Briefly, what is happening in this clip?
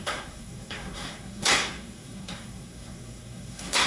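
Scattered short metal clicks and taps as a ground-wire terminal and its screw are handled against the sheet-metal panel of a washer's control cabinet.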